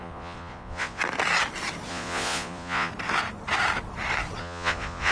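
Snow crunching and scraping in a run of short strokes, about two a second.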